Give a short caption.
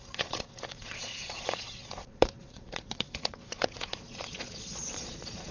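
Fresh blocks of Sports Chalk gym chalk crushed and crumbled between bare hands: a dense, irregular run of crunches and crackles.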